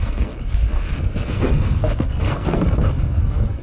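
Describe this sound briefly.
Wind buffeting the microphone, with scattered rustles and light knocks from handling gear in an inflatable boat.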